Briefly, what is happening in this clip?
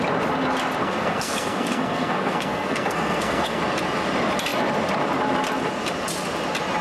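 Mechanical flywheel punch presses running: a steady, loud machine noise with a few sharp metal stamping strikes.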